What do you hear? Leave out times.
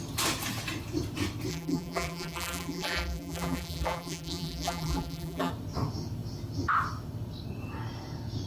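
Scattered light clicks, taps and clatter of medicine packets and a glass being handled at a kitchen counter.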